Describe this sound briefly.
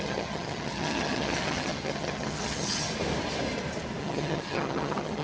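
Freight train wagons passing close by at speed, wheels clattering rhythmically over the rail joints in a dense, steady rumble.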